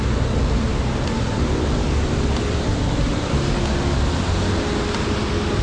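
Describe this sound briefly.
Steady, loud rush of a small waterfall pouring over a dam spillway onto rocks.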